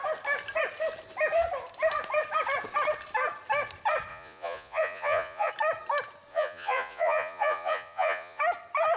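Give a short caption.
Beagles baying on a rabbit's scent line.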